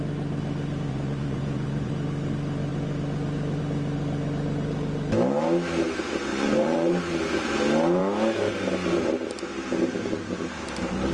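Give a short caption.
BMW N52 3.0-litre inline-six breathing through a resonator- and muffler-deleted exhaust.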